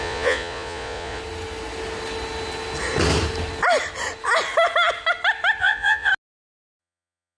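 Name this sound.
vacuum cleaner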